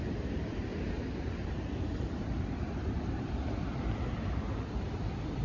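Steady roar of a waterfall: an even, continuous rushing of falling water.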